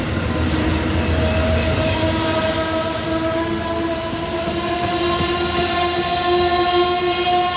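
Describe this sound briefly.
Amtrak Northeast Regional passenger train rolling into the station: a heavy rumble with regular wheel clicks over the rails as the locomotive and cars pass.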